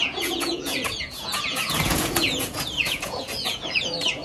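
A rooftop flock of birds with many rapid, high-pitched falling chirps, and some lower calls among them. There is a brief rushing noise about two seconds in.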